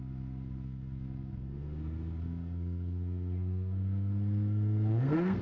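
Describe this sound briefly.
Nissan Skyline GT-R's RB26 twin-turbo straight-six free-revving with the car standing still.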